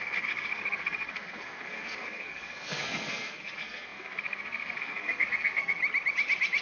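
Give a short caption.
Chorus of frogs calling, a steady high trilling that goes on throughout.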